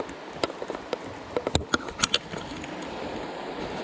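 Creek water lapping and running steadily at the bank, with a quick cluster of sharp clicks in the middle.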